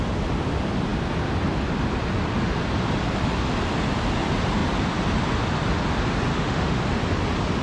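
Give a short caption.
Steady rush of a large waterfall, Linville Falls, heard close.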